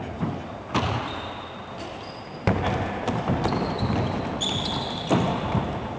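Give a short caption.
Football being kicked and bouncing in an echoing wooden-floored sports hall, with several sharp kicks that ring on in the room, and sneakers squeaking on the floor as players turn.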